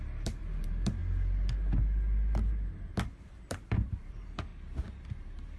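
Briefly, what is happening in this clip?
Fingers pressing and poking thick pink slime in a plastic tub, making irregular sharp clicking pops over a low rumble.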